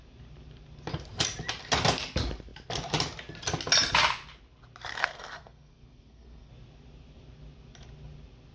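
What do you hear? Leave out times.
Dillon XL750 progressive reloading press being worked to load .223: metallic clinking and clattering of brass cases and cartridges against the steel press parts.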